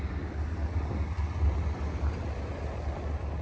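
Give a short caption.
Wind buffeting the microphone: a low, unsteady rumble that swells and dips irregularly.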